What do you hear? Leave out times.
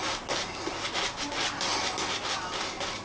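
Silvertip badger shaving brush working soap lather over a stubbled face: faint, quick swishing strokes.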